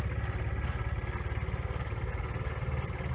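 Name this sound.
vehicle engine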